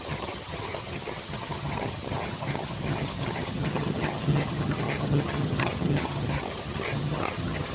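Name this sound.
horse hooves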